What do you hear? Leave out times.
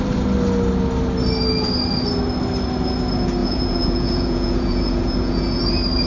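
Cabin noise of an RTS diesel transit bus: a steady drivetrain hum.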